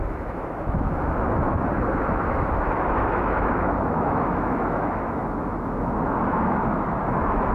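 Muffled wind noise buffeting the camera's microphone, with low thumps about half a second in and the noise swelling twice.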